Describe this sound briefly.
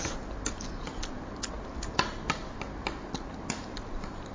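Eating at a table: metal spoons clicking and scraping on ceramic plates along with chewing, heard as a string of irregular sharp clicks.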